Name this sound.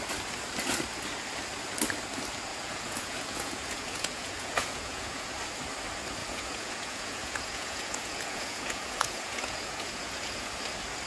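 stream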